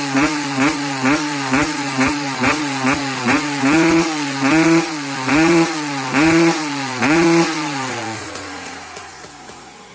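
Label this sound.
motorcycle engine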